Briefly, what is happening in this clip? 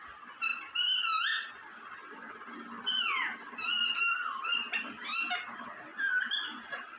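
Parakeet calling and chattering: a string of short, squawky calls, several gliding down in pitch.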